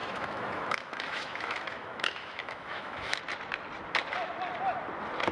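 Inline hockey skate wheels rolling on a rink surface, with scattered sharp clacks of sticks and puck.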